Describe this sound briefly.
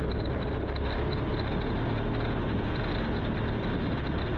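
Winged 360 sprint car's V8 engine running steadily at low revs as the car rolls around the dirt track, heard close up from the cockpit.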